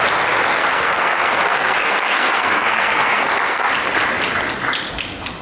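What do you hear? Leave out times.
Audience applauding, starting suddenly and full.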